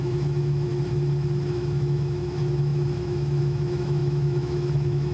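Jet airliner's engines heard inside the cabin on the ground: a loud steady drone with a low hum that swells and fades slowly, a steady higher tone above it and a rumble beneath.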